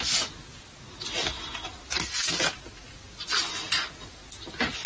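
Tarot cards being drawn from the deck and laid down on a board: a few faint, brief rustles and soft slaps of card on card and board.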